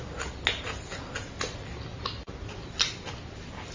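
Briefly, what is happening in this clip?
A person chewing a mouthful of luchi (soft deep-fried puri bread) with ghugni, giving irregular soft wet mouth clicks and smacks.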